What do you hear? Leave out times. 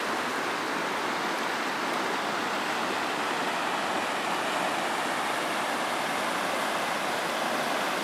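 Stream water rushing over rocky ledges in rapids, a steady churning noise of white water.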